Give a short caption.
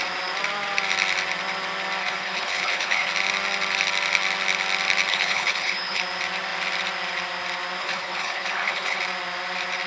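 Blade 350 QX3 quadcopter's brushless motors and propellers running continuously, heard close from the camera on board: a steady whine of several tones that drift up and down in pitch as the motor speeds shift, over a hiss of air from the props.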